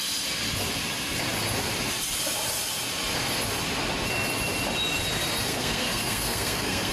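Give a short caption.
Automatic wire mesh welding machine running: a steady hiss from its pneumatic air cylinders under repeated mechanical knocks and clanks as the welding and mesh-handling gear cycles.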